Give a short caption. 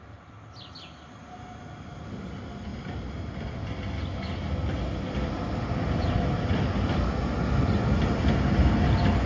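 Two coupled NGTW6 'Leoliner' articulated trams passing, steel wheels on rails.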